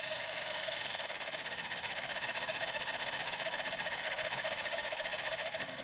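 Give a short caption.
Cotswold Heritage Perseus model steam engine running at speed, single cylinder and flywheel turning.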